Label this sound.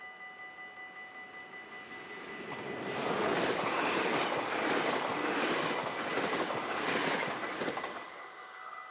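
railroad crossing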